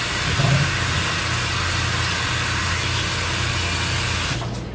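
Kitchen tap running steadily as potatoes are rinsed under it, then shut off about four and a half seconds in.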